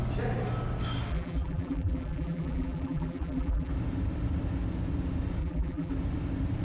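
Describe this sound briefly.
A steady low hum runs throughout.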